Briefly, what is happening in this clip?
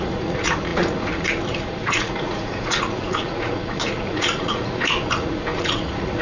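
Close-up wet chewing of a shawarma.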